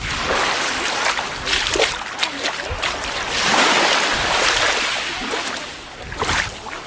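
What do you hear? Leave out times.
Small Mediterranean waves breaking and washing up over a pebbly shore.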